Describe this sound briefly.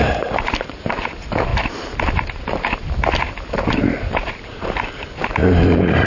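Footsteps crunching on a gravel road at a steady walking pace.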